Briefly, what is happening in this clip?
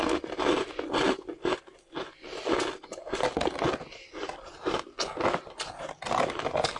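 Frozen ice balls being bitten and crunched in the mouth: a close run of sharp, crackling crunches and chewing, coming in clusters with short lulls.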